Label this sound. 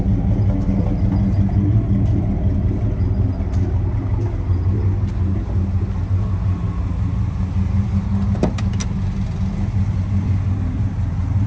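truck engine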